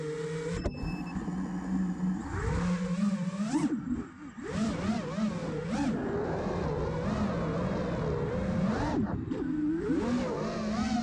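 Five-inch FPV racing quadcopter's brushless motors and propellers whining in flight, the pitch sweeping up and down with each throttle punch and release. The sound drops away briefly about four and a half seconds in as the throttle is cut, then climbs again.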